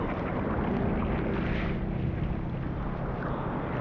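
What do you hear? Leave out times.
Whitewater rushing around a surfboard and wind buffeting the GoPro microphone as the board moves through broken surf: a loud, steady churning noise with most of its weight low.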